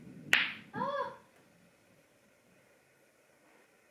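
A single sharp clack of the rolling cue ball striking another pool ball about half a second in, followed by a brief vocal exclamation.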